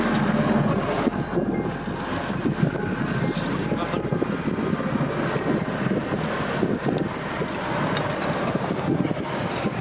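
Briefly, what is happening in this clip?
Outdoor ambience: steady wind noise on the microphone over a constant background rush.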